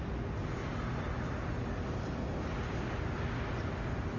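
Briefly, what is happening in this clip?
Steady low rumble of the Hoover Dam's water-driven turbine-generator units running in the powerhouse hall.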